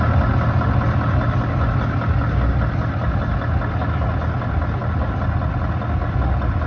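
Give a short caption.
Scania R580's V8 diesel engine idling steadily, heard close up at the open front of the truck.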